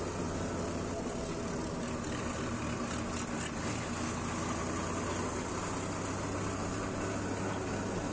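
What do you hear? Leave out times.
Sonalika Sikandar tractor's diesel engine running steadily under way, heard close up from the driver's seat.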